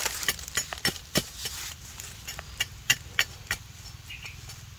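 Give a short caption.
Machete blade cutting and whittling a wooden stick.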